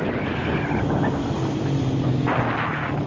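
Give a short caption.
Small motorcycle engine running under way, its pitch rising and falling in stretches as it speeds up and eases off. A few short sharp sounds are scattered through it.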